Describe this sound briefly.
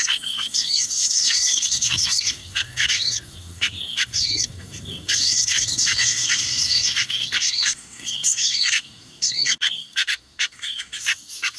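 Bird-lure recording of sooty-headed bulbuls (kutilang) in noisy, agitated chatter, mixed with the calls of small songbirds: a dense stream of rapid, high chirps.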